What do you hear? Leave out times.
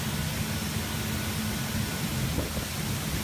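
Paper machine running at production speed, about 810 m/min, making 80 gsm paper: a loud, steady rushing noise with a constant low hum underneath.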